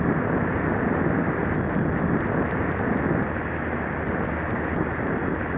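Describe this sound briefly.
Steady rush of wind and the motor and propeller of an Old Fogey RC plane in flight, picked up by the tiny microphone of a Syma X5C camera mounted on the plane.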